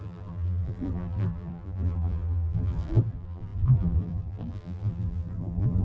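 Low steady rumble of a boat's idling outboard engines with wind on the microphone, broken by a few sharp knocks and clicks, the loudest a little past two and a half seconds in.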